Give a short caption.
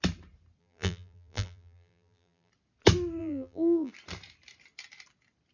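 A stick repeatedly striking a toy model car on a carpeted floor, to crack its plastic windows: six sharp hits at irregular gaps.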